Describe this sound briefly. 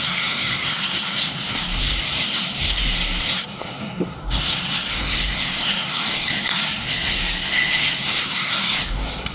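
Aerosol brake cleaner spraying onto a motorbike brake caliper, cleaning off grime. It hisses steadily in two long sprays.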